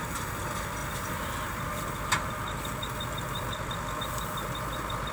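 Rice combine harvester running steadily at a distance, a low, even rumble. A single sharp click comes about two seconds in, and from about halfway a high, even ticking, about four a second, runs on.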